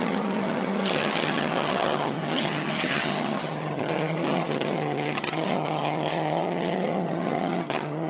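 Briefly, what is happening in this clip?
Subaru Impreza rally car's turbocharged flat-four engine revving hard, its pitch climbing and dropping again and again through gear changes as it drives past at speed on a dirt stage.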